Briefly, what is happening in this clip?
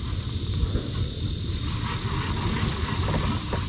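Steady outdoor ambience: a high, even hiss of insects over a low rumble.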